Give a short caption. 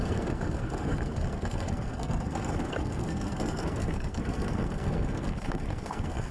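Steady low rumble of a yacht under way at sea, with frequent clicks and knocks from rigging being worked at the mast.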